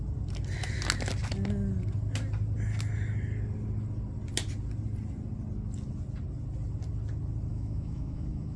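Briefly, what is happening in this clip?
Steady low hum with a few scattered light clicks and taps from small items being picked up off a table.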